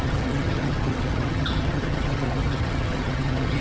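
Steady low drone of a Solaris Urbino 18 articulated city bus's engine, heard from the driver's cab while the bus creeps in slow traffic. A single short click comes about one and a half seconds in.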